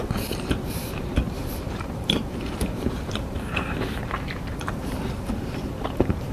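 A person chewing a soft, spongy cake-like custard cream sandwich: quiet, irregular wet mouth clicks and soft squishing.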